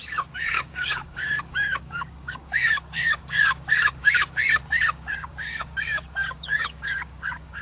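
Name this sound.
duck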